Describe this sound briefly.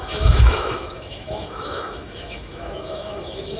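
An arrow shot from a bow.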